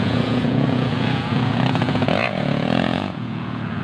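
Dirt bike engines running on a race track, with one revving up in a rising pitch about one and a half to two and a half seconds in.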